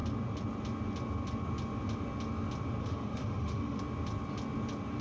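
Diesel heater and a portable heater running: a steady hum with a light, regular ticking about five times a second, typical of a diesel heater's fuel pump.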